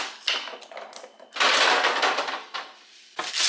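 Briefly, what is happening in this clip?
Kitchen clatter of groceries being put away: an irregular string of knocks and clinks as items and containers are set down, with packaging rustling.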